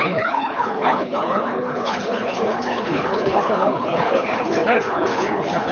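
Many people talking at once: a steady background of overlapping conversation from a crowd of guests, with no single voice standing out.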